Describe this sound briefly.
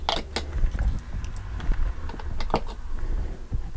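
Fingers handling small plastic parts at close range.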